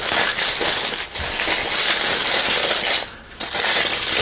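A handful of small casting charms being shaken together, a dense clinking rattle that stops briefly about three seconds in.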